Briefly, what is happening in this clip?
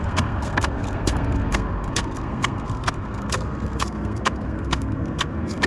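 A wooden pestle working in a metal mug.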